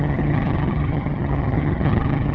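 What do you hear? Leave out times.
Yamaha YZ450F's single-cylinder four-stroke engine running under way as the bike is ridden, its revs rising and falling several times with the throttle and gear changes.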